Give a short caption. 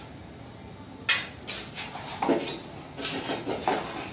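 Irregular sharp metallic clinks and knocks from a lever-type tube bender and copper refrigerant pipe being worked and handled.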